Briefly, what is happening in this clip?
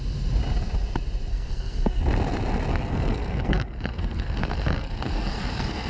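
Small jump plane's propeller engine running at jump-run power, with the rush of slipstream wind coming through the open jump door over the camera microphone.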